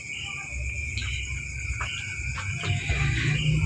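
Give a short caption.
Crickets chirring steadily, with a faint low rumble and a few soft clicks underneath.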